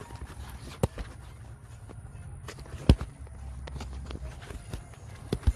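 A few sharp knocks and taps from hands and tools working in a car's engine bay, the loudest about two and a half seconds in and two close together near the end, over a low rumble.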